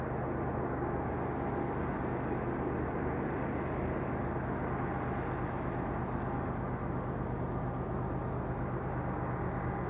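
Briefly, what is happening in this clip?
Diesel-electric freight locomotives running with a steady low engine drone.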